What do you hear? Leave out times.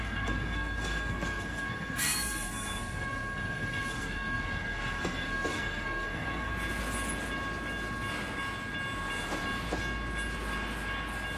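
CSX intermodal freight train of container cars rolling steadily through a grade crossing, with the continuous rumble and clatter of its cars. A steady high ringing tone runs throughout.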